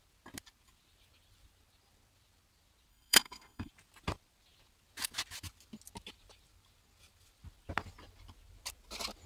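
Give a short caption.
Small metal pick scraping and picking in the vial recesses of an old wooden spirit level: scattered sharp clicks and short scratches at irregular intervals.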